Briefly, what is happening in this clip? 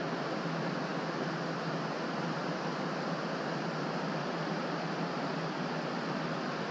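Water pouring steadily over a river weir: a continuous, even rush.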